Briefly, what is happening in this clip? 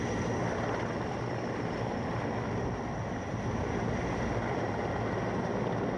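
Sikorsky S-64 Skycrane heavy-lift helicopter hovering low, with steady rotor noise and a thin high turbine whine, while it takes on fire retardant through its snorkel hose.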